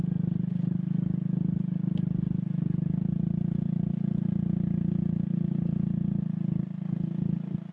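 Small motorcycle engine running steadily under way, easing off briefly a couple of times near the end.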